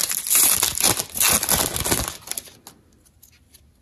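Wrapper of an Upper Deck hockey card pack being torn open and crinkled as the cards are pulled out, a dense rustle that stops about two and a half seconds in.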